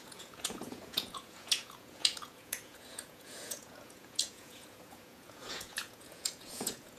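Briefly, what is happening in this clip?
Close-up mouth sounds of a person eating rice and potato by hand: chewing with many short, irregular smacks and clicks.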